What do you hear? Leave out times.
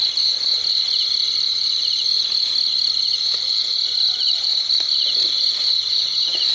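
A dense chorus of night insects chirping in a steady, fast-pulsing high trill. Grass rustles against the body or microphone a few times.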